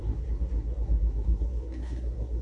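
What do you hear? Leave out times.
Gel pen writing on a planner page: faint scratches and light ticks over a low, unsteady rumble.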